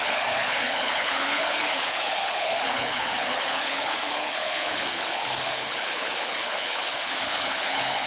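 Concrete mixer truck running and driving off, a loud steady engine and tyre rush that swells around the middle.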